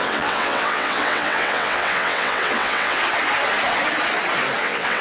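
Audience applauding steadily in a hall, sustained clapping in reaction to a joke.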